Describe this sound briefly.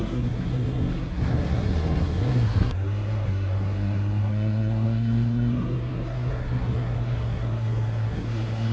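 Inline-four motorcycle engine running under way, its note rising and falling with the throttle through the bends.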